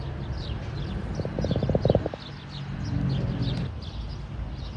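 Small birds chirping repeatedly in short falling notes over a steady low rumble. A short, rapid rattle is the loudest sound, about one and a half seconds in.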